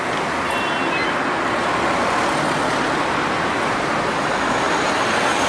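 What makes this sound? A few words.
road traffic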